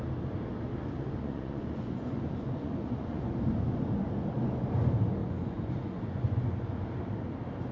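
Low rumble of a passing vehicle, swelling to its loudest about three and a half to five and a half seconds in and then easing off.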